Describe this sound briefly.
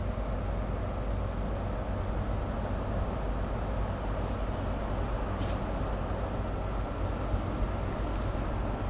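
Heavy diesel engine of a Liebherr LTM 1500-8.1 mobile crane running steadily, a low unbroken rumble with a faint steady whine above it and a few faint light clinks.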